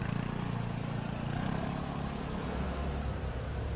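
A delivery motorbike's small engine running close by with a low, steady rumble as it rides off ahead.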